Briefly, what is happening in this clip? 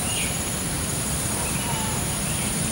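Steady high-pitched buzzing of insects with a few short bird chirps over a faint outdoor hum.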